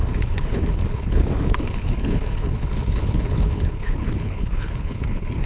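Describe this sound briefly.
Wind rumbling and buffeting on the microphone of a moving bicycle ride, low and steady, with a few faint light clicks.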